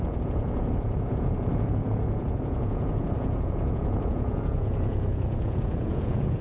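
Electric paramotor (SP140) in flight, its motor and propeller running steadily.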